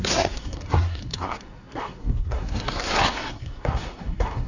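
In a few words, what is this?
footsteps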